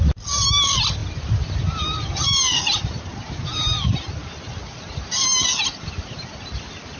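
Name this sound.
lapwing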